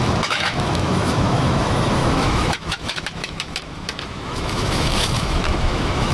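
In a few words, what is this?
knife chopping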